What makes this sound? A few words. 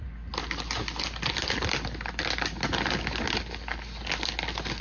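plastic bag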